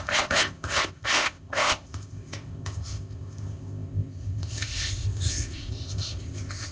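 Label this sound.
paper rubbing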